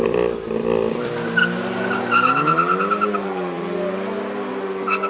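Volkswagen Golf Mk7 R's 2.0-litre turbocharged four-cylinder and a second car launching side by side from a drag-strip start line: engines held at high revs, then pulling away with tyres squealing briefly about one and a half seconds in. The engine note rises, dips at a gear change and carries on as the cars draw away.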